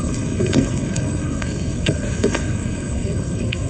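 Live small fish flapping in a heap in a container: a few sharp wet slaps and taps, the loudest about a second in and two lighter ones around the middle, over a steady background hiss.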